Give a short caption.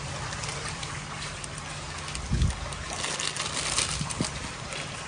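Clear plastic bag of peanut candy crinkling as it is handled, over a steady low hum.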